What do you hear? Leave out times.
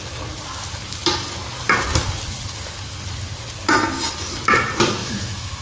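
Wooden spoon stirring and fluffing cooked rice in a rice cooker's metal inner pot: a handful of short, irregular scrapes and knocks against the pot.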